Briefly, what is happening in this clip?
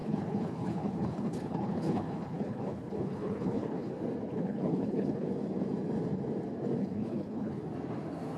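Interior of a 1928 Milan "Peter Witt" streetcar under way: a steady, loud rumble of wheels on rails and the rattling car body, with a few sharp clicks here and there.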